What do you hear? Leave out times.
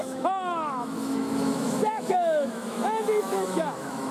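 A man's voice talking continuously over a public-address loudspeaker, with 125cc two-stroke kart engines running on the track underneath.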